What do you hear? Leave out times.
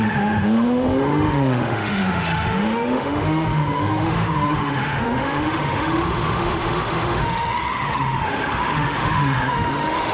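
Turbocharged BMW 328's straight-six engine revving up and down over and over as the car drifts in circles, its rear tyres squealing and scrubbing continuously on the asphalt.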